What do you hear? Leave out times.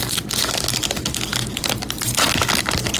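Trading card pack's plastic wrapper being torn open and crinkled by hand.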